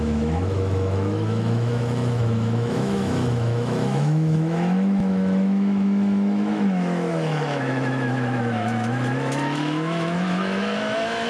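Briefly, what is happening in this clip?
Škoda Felicia Kit Car's four-cylinder rally engine at racing pace, heard from inside the cockpit, with revs repeatedly climbing and dropping as it accelerates, shifts and slows for corners.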